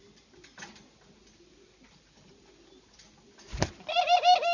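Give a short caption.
Doves cooing softly and low throughout.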